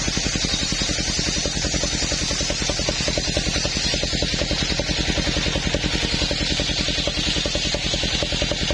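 Circular saw bench ripping a coconut-wood plank: a dense cutting hiss over the steady rapid beat of the engine that drives the saw. The cutting noise changes near the end as the cut finishes.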